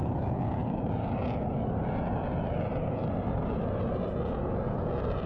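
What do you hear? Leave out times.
Jet aircraft flying over, with loud, continuous jet engine noise. It grows fuller.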